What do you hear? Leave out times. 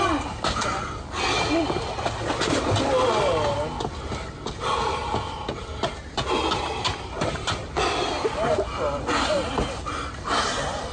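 Indistinct voices that are not clear enough to make out words, with scattered sharp clicks and knocks.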